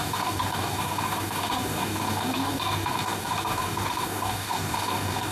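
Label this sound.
hum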